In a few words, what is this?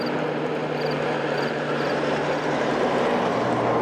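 jet aircraft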